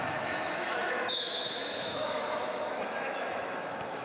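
Sounds of an indoor futsal game echoing in a sports hall: players' voices and the ball and shoes on the wooden court. About a second in, a high steady tone starts suddenly and fades away over a second or so.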